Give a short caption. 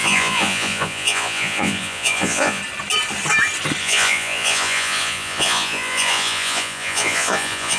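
Flat metal spatula stirring and scraping a thick curry around a metal kadai, with many sharp clicks and scrapes of metal on metal.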